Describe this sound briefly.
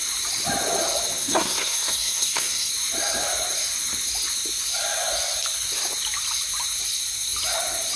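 Water sloshing and splashing.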